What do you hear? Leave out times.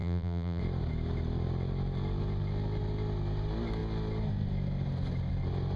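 Off-road vehicle engine pulling along a dirt trail, its pitch climbing and dropping again and again as the throttle and gears change.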